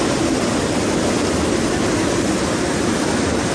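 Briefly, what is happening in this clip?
Swift river rushing through rapids.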